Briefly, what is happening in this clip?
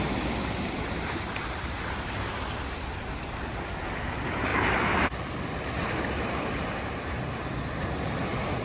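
Sea surf washing onto the shore, with wind on the microphone; the noise swells and ebbs.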